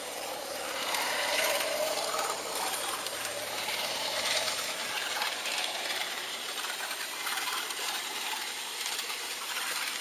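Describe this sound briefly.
HO-scale model train running along the track, heard from the camera riding on it.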